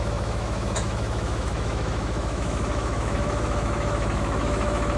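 Wood-Mizer LT28 portable sawmill's engine idling steadily, with one short sharp click about half a second in.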